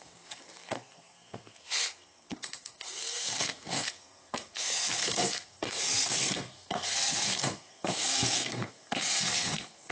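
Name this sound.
cordless drill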